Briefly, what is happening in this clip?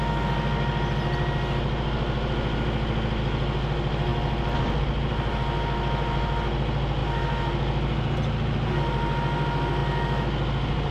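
Engine of a heavy work vehicle running steadily, with a faint whine that comes and goes.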